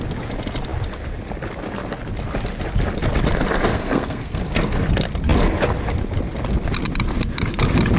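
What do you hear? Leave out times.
Mountain bike rolling fast down a dirt forest trail.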